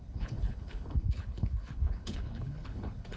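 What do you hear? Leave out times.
Footsteps of someone walking on an asphalt street at an even pace, heard as regular low thumps close by.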